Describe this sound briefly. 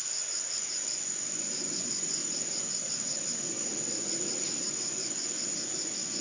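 Dense chorus of insects, a steady high-pitched drone over a fast pulsing trill.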